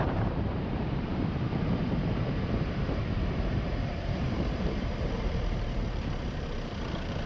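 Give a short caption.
Vehicle engine running with wind and road noise while driving.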